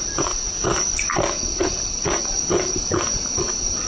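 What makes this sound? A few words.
ice crunching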